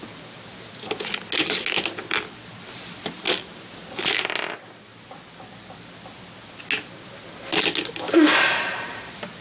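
A doll's plastic hand and a toy fork knocking and scraping against a plate and the small pastries on it: scattered sharp clicks and taps with quiet gaps between them.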